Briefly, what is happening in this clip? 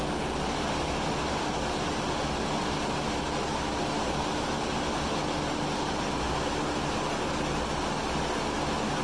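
Steady, even rushing noise with a faint steady hum underneath, unchanging throughout, with no distinct knocks or calls standing out.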